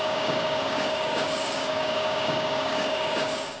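Steady tea-factory machinery noise with a constant hum, cutting off suddenly near the end.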